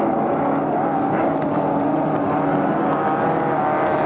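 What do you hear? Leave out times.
Racing powerboat engines running at speed as the boats pass.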